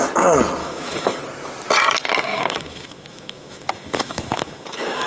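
Short snatches of speech in a quiet chamber: a few words near the start, around one and a half seconds in and again near the end, with a few faint clicks in the pauses.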